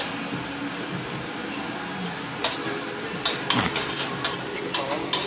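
Chopped shallots, green onions and red bell pepper sizzling in butter in a stainless steel skillet, stirred with a metal utensil that scrapes and clinks against the pan. The clinks are irregular and come more often in the second half.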